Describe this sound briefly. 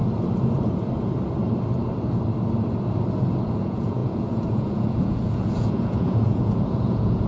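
Car cabin road noise.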